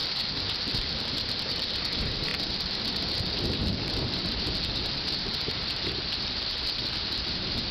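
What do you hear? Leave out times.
Heavy rain pouring steadily, a dense hiss throughout.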